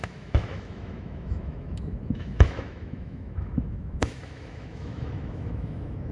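Aerial fireworks bursting: about six sharp bangs at irregular intervals, the loudest about two and a half seconds in, over a steady low rumble.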